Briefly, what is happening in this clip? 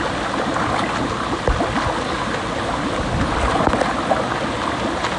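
Hot tub jets running, a steady rushing, bubbling churn of water.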